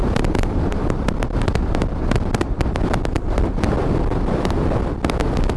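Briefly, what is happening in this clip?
Motorcycle riding at road speed: wind buffeting the microphone in rapid irregular crackles over the low drone of the engine.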